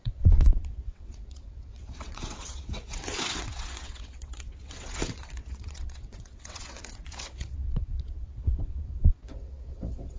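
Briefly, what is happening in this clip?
Hands rustling through bunches of ponytail radish (altari) greens, the leaves and stems crinkling irregularly, with a few sharp knocks or snaps now and then.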